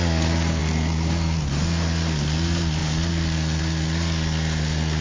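Quad (ATV) engine pulling at a steady pitch after accelerating away, easing off briefly twice about a second and a half to two and a half seconds in.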